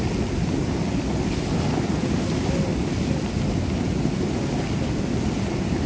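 Steady wash of seawater churning and surging in the shallows, with wind buffeting the microphone.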